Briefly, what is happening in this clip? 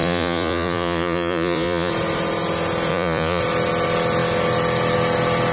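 Three-axis CNC wood turning lathe running, its rough and finish cutters turning a spinning wooden blank. A steady machine hum with several held tones, under a constant hiss.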